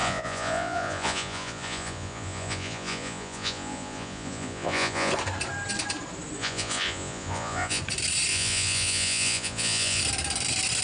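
A rooster crows in the background early on, with scattered light metallic clicks of a 12-speed bicycle chain being handled and threaded onto the drivetrain. Near the end comes a loud steady hiss of about three seconds that cuts off suddenly.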